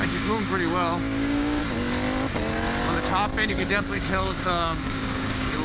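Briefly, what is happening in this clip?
2021 Ducati Panigale V4 SP's V4 engine on stock factory tuning, heard from the rider's seat under hard riding.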